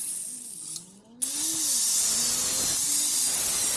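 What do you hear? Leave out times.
Angle grinder cutting metal held in a vise.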